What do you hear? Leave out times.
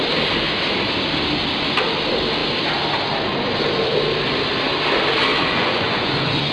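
Steady mechanical din of packaging machinery running.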